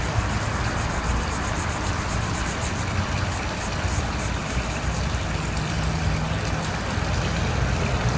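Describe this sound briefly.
Marker tip rubbing on paper in repeated colouring strokes, faint, over a steady low hum.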